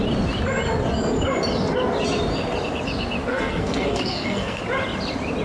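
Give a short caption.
Birds chirping and singing, with runs of short, quickly repeated notes.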